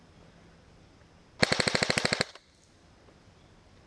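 Airsoft electric rifle firing one full-auto burst of about 18 shots at roughly 20 a second, lasting just under a second, about one and a half seconds in.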